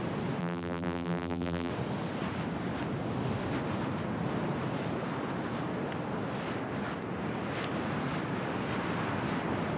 Prainha, Ceará, Brazil - Walking on the beach Prainha
Recording the sound environment of the beach scene from the movie "O que tem na caixa?" directed by Angelica Emilia. Sound recorded by Mapurunga Marina.